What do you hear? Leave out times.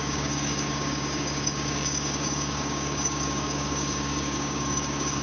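Engine-driven generator running steadily: a constant drone with a steady high whine above it.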